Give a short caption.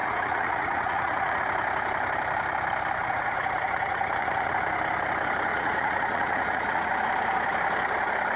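International 9300 semi truck's diesel engine idling steadily, with no revving.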